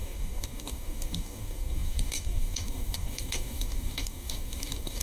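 Irregular small metallic clicks and taps as a precision screwdriver works the screws out of a Demko AD20.5 folding knife's handle.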